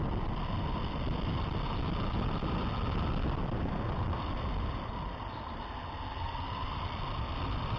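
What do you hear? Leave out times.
Radio-controlled racing car heard from its own on-board camera: a loud, continuous rumble of road and wind noise with the motor's whine rising and falling as the throttle comes on and off through the corners.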